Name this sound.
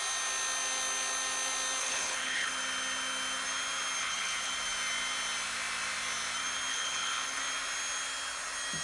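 rotary tool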